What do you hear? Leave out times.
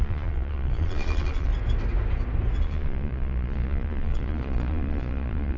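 Tram running on street track.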